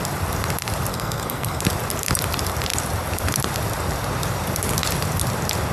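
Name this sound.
campfire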